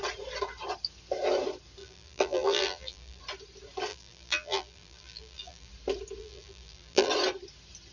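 A metal ladle stirring and scraping sliced onions frying in oil in a large aluminium pot, in irregular strokes with short pauses. The onions are starting to brown.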